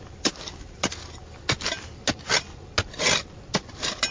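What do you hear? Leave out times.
Hand tools striking rock, a run of sharp, irregular clinks and knocks. A few come early.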